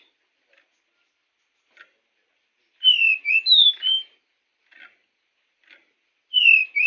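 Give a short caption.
Pied bushchat (decu) singing.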